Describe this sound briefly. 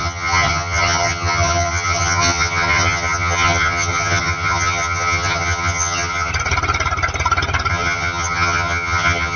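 Swaraj 744 XT tractor's three-cylinder diesel engine working under load while pulling a fully loaded sugarcane trailer.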